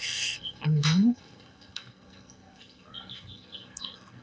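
A short breathy hiss, then a brief rising vocal sound from a person about a second in. Around three to four seconds in comes a quick run of faint, high, rising bird chirps.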